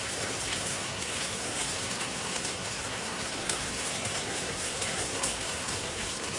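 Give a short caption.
Steady rain falling.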